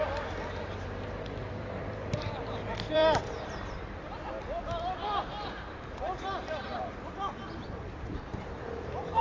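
Footballers' short shouts and calls on the pitch during play, coming every few seconds over open-air field ambience, with a few sharp knocks from the ball being kicked.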